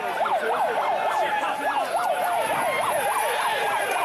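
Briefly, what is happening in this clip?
Siren yelps.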